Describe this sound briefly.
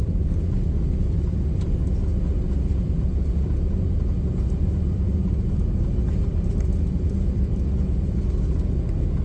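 Steady low rumble of an Airbus A340-600 heard from inside the passenger cabin, even throughout with no spool-up or change in pitch.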